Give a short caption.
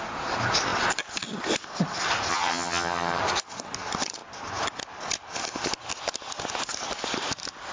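Handling noise of a hand-held camera: scraping, rubbing and crackling on the microphone, with many small irregular clicks and knocks.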